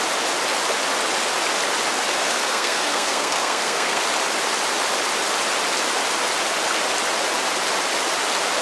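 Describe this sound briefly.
Steady rain falling, an even hiss without breaks or changes.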